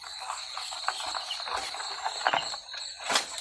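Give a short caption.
Night insects chirping in a steady high-pitched drone, with irregular close rustles and clicks over it.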